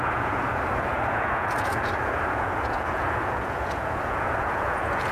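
Boeing 787-9 airliner's jet engines running steadily as it turns away onto the runway for takeoff: an even rushing noise over a low rumble.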